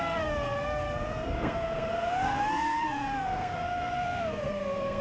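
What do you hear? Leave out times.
Brushless motors and propellers of a 5-inch FPV quadcopter (TBS Steele motors) whining, the pitch sliding down and up as the throttle changes.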